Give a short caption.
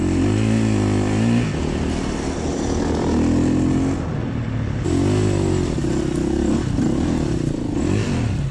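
Dirt bike engine running under load on a trail ride.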